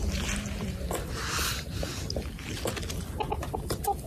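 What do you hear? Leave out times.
Chickens clucking in short, scattered calls.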